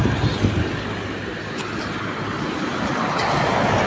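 Road traffic going by: a steady rush of vehicle noise that swells as a vehicle passes close about three and a half seconds in. A short loud burst sounds near the start.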